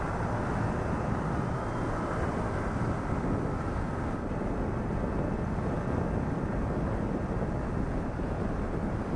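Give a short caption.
Steady rush of wind and road noise from riding a Yamaha MT-15 motorcycle at cruising speed on a highway, with the engine running evenly underneath.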